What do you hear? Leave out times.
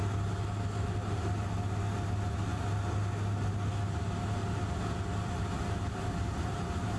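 Cabin noise of a turboprop airliner on approach with its landing gear down: a loud, steady propeller-and-engine drone with a constant thin whine above it and airflow rushing past the fuselage.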